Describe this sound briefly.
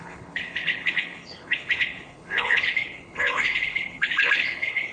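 Common quail calling: short sharp notes repeated in quick clusters of two or three, over and over.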